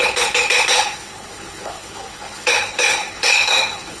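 A metal spoon clinking against a ceramic mug while gravy is spooned into it: a quick run of about five sharp, ringing clinks, a pause, another run of about five, then one more near the end.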